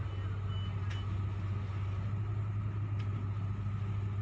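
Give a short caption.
Heavy diesel machinery of a piling rig running steadily with an even low hum, and a couple of faint clicks.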